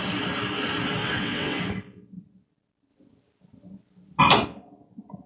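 Kitchen faucet running into a glass, a steady hiss that cuts off about one and a half seconds in when the tap is shut. A brief, louder sound comes near four and a half seconds in, followed by a few faint small knocks.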